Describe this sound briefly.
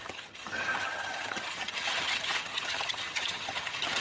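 A plastic bag crinkling as it is handled.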